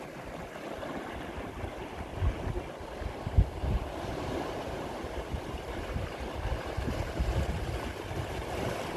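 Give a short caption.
Small sea waves washing in over flat rock ledges at the water's edge, a continuous swirl and rush of water.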